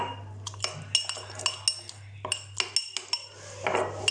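Metal spoon stirring a flour-and-water paste in a glass bowl, clinking against the glass again and again with a light ring, with soft scraping in between.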